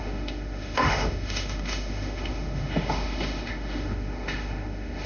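Wooden spatula stirring a thick cheese sauce in a metal saucepan: faint scraping, with one sharp knock against the pot about a second in and a few light taps after.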